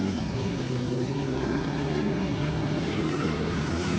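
Offroad racing pickup truck's engine running hard under load as it drives through mud, its pitch holding fairly steady with slight rises and falls.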